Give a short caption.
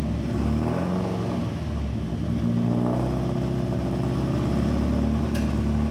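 Tuned Alfa Romeo 33 1600 flat-four engine idling steadily.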